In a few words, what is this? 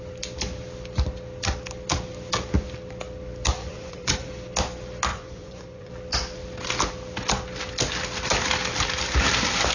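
slime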